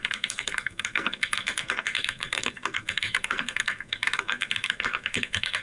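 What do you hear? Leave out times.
Fast, continuous typing on a Kyuu custom mechanical keyboard with a brass plate, lubed C³ Tangerine R2 linear switches with UHMWPE stems, GMK keycaps and no sound dampening: a dense stream of keystroke clacks with only brief pauses.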